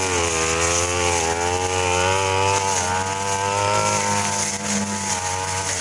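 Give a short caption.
Backpack brush cutter engine running under load, its pitch wavering up and down continually as the 41 cm blade is swung through tall grass.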